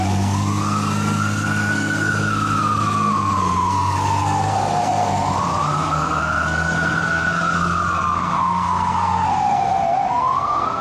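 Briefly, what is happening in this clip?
Fire truck siren sounding a slow wail.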